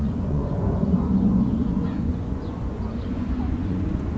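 Outdoor ambience: a steady low rumble with a few faint, short bird calls scattered through it.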